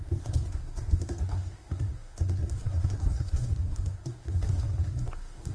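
Typing on a computer keyboard: three quick runs of keystrokes with short pauses between them, each keystroke a light click over a dull low thud.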